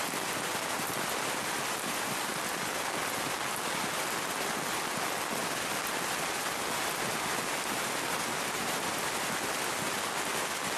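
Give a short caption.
Heavy rain falling hard and steadily, an even, unbroken hiss of downpour.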